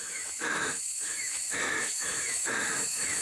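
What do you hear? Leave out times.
A person moving quickly through undergrowth.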